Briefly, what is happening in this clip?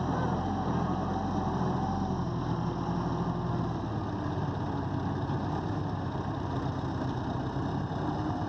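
Diesel engines of two farm tractors running under load as a Massey Ferguson 4275 tows a CBT 8240 out of a river.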